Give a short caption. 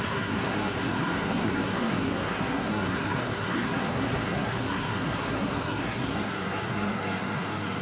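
Tractor's diesel engine running steadily at an even pitch, with no change in speed or load.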